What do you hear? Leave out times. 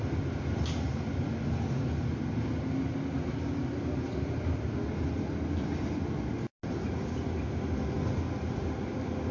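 Inside a CAIO E-Millennium battery-electric bus with Eletra drive: the electric traction motor whines over steady road and body rumble.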